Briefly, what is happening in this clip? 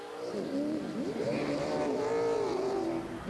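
Stock car engines revving, their pitch rising and falling several times in quick swings.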